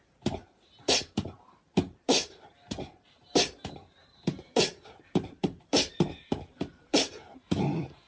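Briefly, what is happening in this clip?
A dog vocalising in several short bursts.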